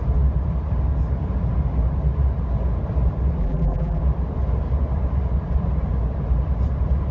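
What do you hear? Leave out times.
VIA Rail LRC passenger train running, heard from on board: a steady low rumble with a faint steady tone above it and light scattered ticks.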